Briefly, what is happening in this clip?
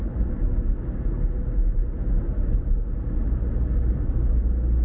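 Car driving along the road.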